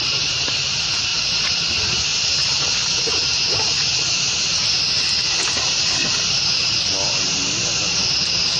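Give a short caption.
Steady high-pitched chorus of insects.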